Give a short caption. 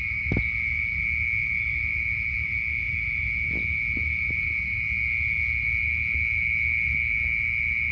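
A steady chorus of night insects: one continuous high trill that never breaks, with a low rumble underneath. A few faint clicks sound.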